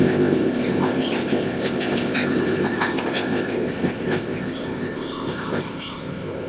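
Pakistan Railways passenger coaches running past on the track, a steady rumble and clatter of wheels on the rails that fades as the last coach goes by about five and a half seconds in.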